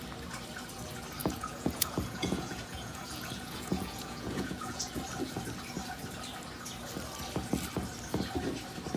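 Irregular wet squelches and small clicks of fingers pushing sliced onion and tomato into the belly cavity of a raw whole tuna on a plate.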